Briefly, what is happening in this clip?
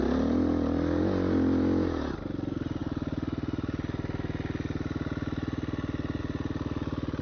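KTM 350 EXC-F's single-cylinder four-stroke engine running continuously under way.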